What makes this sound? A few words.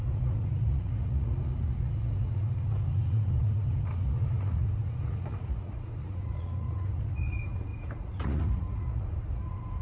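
vehicle engine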